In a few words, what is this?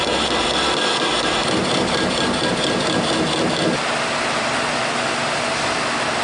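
lathe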